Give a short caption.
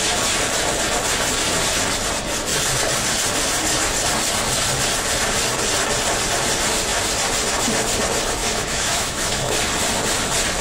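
Omega shaving brush face-lathering soap on a stubbled cheek: faint, steady rubbing and swishing of the bristles through the lather.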